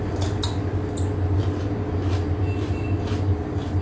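A steady low mechanical hum, with scattered light clicks and rustles of dishes and food packaging being handled.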